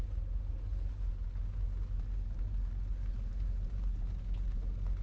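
Boat engine running steadily at low speed, a constant low rumble heard from inside the boat's cabin.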